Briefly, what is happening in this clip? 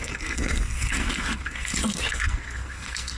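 Rustling and scattered light clicks of close handling as a knife is got out, over a low, steady rumble.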